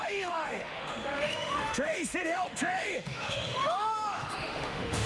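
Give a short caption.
Basketball game play on a hardwood gym court.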